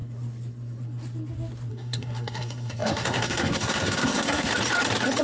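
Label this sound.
sewing machine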